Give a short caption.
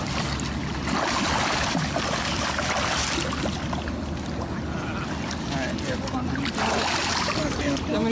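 Indistinct voices over a steady rushing outdoor noise.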